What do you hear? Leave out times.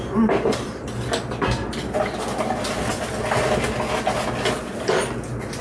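Spoon and chopsticks clinking and scraping against bowls during a meal, in scattered knocks and clicks.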